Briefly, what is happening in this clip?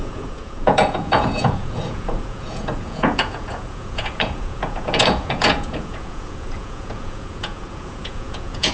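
Metal clinks and clicks of tow-recovery hardware: a shackle being handled and fitted into a pickup's rear receiver hitch. They come in scattered clusters.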